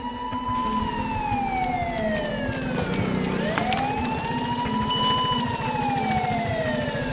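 Police siren wailing: each cycle rises over about a second to a high note and then falls more slowly, repeating about every three seconds.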